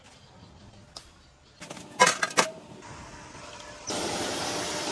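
A few sharp clicks and knocks, the loudest sounds, then hands swishing freshly picked leaves in water in a stainless-steel basin, with a steady rush of water for about a second near the end that cuts off suddenly.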